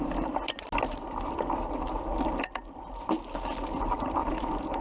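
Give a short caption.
Mountain bike riding over a dirt trail, heard from the bike: steady whirring of the tyres and drivetrain with scattered clicks and rattles.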